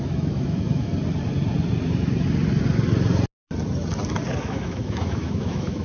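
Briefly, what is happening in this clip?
Steady outdoor background of road traffic with motorbikes and indistinct voices.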